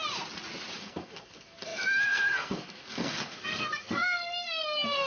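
Young children's voices: a shout of "No!" at the start, a high held squeal about halfway through, and a long, slowly falling cry near the end.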